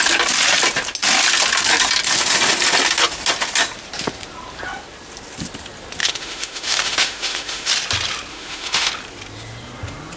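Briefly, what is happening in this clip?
Water running and splashing in two long stretches.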